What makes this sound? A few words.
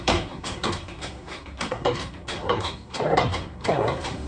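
hydraulic press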